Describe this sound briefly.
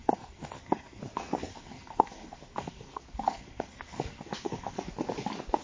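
Horses' hooves clip-clopping on a leaf-covered dirt track.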